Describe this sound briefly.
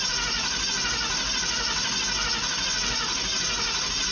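Steady, loud electric whir of the car's fuel system being primed, running continuously with a slight waver and no break.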